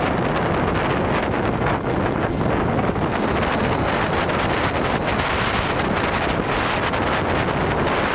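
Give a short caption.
Steady, loud wind rush over a GoPro riding on a Hobbyking Bixler RC model plane in flight.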